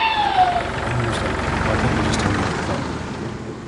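A motor vehicle running, its rumble building to about two seconds in and then fading away.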